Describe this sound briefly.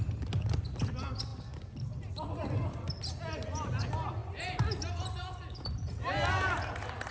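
Basketball being dribbled and bouncing on a hardwood gym floor during a game, with players' and spectators' voices echoing in a large gym.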